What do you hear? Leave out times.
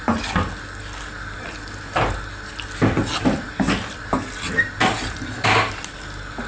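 Wooden spoon stirring pasta in cream inside a stainless steel pot, with irregular scrapes and knocks against the pot's sides; the sharpest knock comes late on.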